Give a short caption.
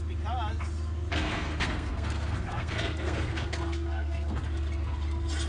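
Kobelco excavator's diesel engine running steadily under load, heard from inside the cab, with hydraulic whine rising and falling as the boom and bucket move. Scattered clanks and scrapes come from the bucket working broken concrete and dirt.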